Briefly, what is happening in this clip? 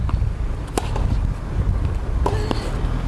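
Tennis rally.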